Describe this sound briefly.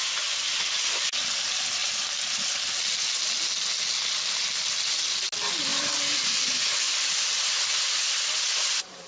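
Fish frying in hot oil in a pan: a steady sizzle with a few light clicks.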